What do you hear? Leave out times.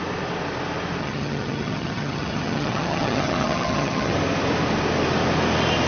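Truck engines labouring up a steep mountain road, with other traffic.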